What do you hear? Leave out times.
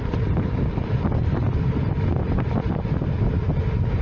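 Steady wind rumble on the microphone of a bicycle being ridden at speed.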